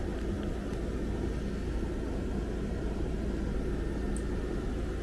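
Parked car's engine idling, a steady low rumble heard from inside the cabin.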